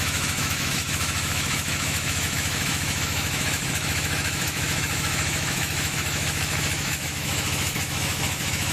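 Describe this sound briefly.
A heavy engine idling steadily.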